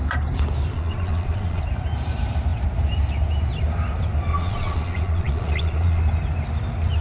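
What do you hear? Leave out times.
Birds chirping faintly over a steady low rumble, with a few sharp clicks and knocks.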